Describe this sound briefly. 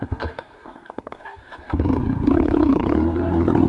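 Trail bike engine revving up and down over and over as the bike is ridden along a rough trail.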